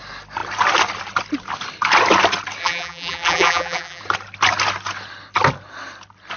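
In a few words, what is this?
bathwater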